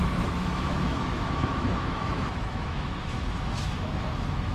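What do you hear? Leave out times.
Steady street traffic noise.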